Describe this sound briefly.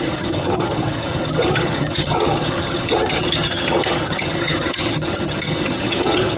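Pointed gourd pieces frying in oil with a steady sizzle.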